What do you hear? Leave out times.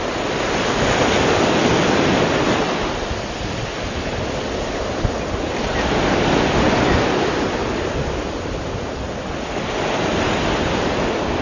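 Sea waves breaking and washing up a pebble beach.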